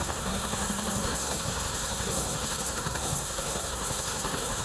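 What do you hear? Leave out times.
Bell 222/230 helicopter running on the ground with its twin turboshaft engines and rotor turning: a steady high turbine whine over the low beat of the main rotor.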